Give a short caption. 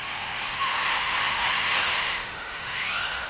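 Small electric motors of toy remote-control cars whirring as the cars run across a wooden floor, the whine rising and falling in pitch a couple of times.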